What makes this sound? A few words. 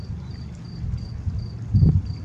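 cricket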